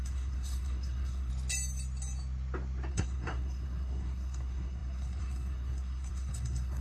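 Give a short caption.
Rollback tow truck's engine idling steadily, with the bed tilted down.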